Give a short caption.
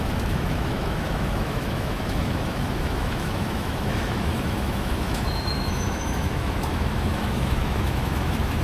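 City street traffic noise: a steady rumble of passing road vehicles.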